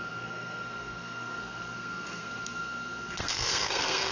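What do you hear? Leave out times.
Electric arc welding on a steel excavator bucket.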